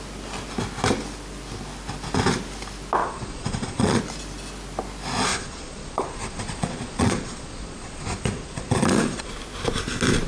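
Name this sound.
knife chopping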